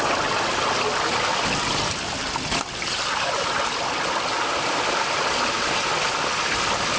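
Raw chicken pieces sizzling in a pressure fryer's open vat of hot oil at about 180 °C, a loud steady frying hiss, with a brief break about two and a half seconds in.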